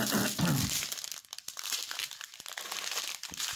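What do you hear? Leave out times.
Small plastic bags of resin diamond-painting drills crinkling and rustling as they are handled and laid down.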